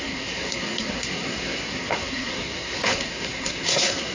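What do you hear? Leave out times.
A few sharp knocks and clicks at uneven intervals over a steady background hiss.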